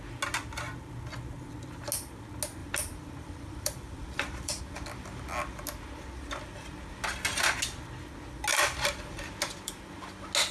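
Plastic CDs being stacked onto the spindle of an open portable DVD player's disc tray: irregular clicks and clacks of disc on disc, the loudest a clatter about eight and a half seconds in. A sharp snap near the end as the player's lid is shut.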